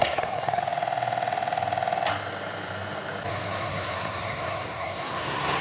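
KitchenAid Artisan stand mixer whisking egg whites in its steel bowl: the motor starts just after a click and runs steadily, with a sharp click about two seconds in. Near the end its pitch shifts as the speed lever is moved.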